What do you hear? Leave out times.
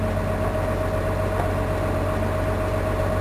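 Mobile crane's diesel engine running steadily with a constant hum while it lowers a steel cofferdam.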